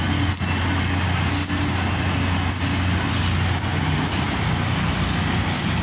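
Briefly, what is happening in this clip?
Construction-site din carried by a steady low drone of heavy machinery, like a diesel engine running without change, with scattered sharp knocks throughout.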